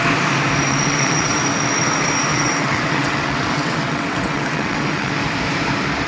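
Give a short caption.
Concrete pump truck running steadily.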